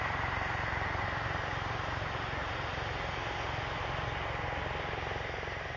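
Dassault Falcon 2000LX business jet taxiing, its twin turbofans at low thrust: a steady rumble with a thin high whine on top, fading near the end.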